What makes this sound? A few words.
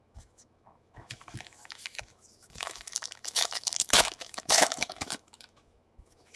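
card pack wrapper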